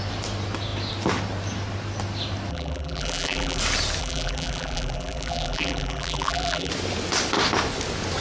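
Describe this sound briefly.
Chicken curry with tomatoes sizzling and bubbling in a large steel wok over a wood fire while it is stirred with wooden spoons, with occasional sharp knocks of a spoon against the pan.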